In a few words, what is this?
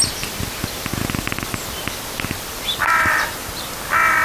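crow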